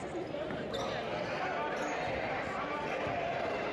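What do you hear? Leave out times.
A basketball being dribbled on a gym's hardwood floor during a game, with indistinct voices and crowd chatter echoing in the large hall.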